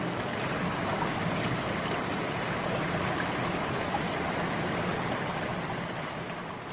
種瓜坑溪, 埔里鎮 Nantou County, Taiwan - the river
Brook, In the river
Zoom H2n MS+XY
19 April, ~16:00